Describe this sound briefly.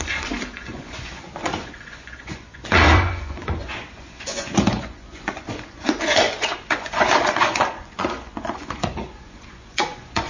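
Unpacking and handling noises: a small cardboard box being opened and clear plastic hoses pulled out and handled, with scattered knocks, clatters and rustles.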